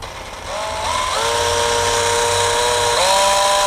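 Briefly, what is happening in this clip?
DeWalt cordless drill pre-drilling pilot holes for the screws of a railing bracket with a small 1/16 or 1/8 inch bit. Its motor whine climbs in pitch in a few steps as the trigger is squeezed, runs steady at high speed.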